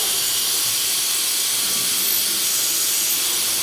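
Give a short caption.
Haas VF-3 CNC mill drilling a hole in a metal soft-jaw block.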